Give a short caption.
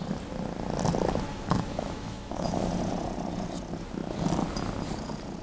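Domestic cat purring steadily while being stroked, the purr swelling and fading with its breaths.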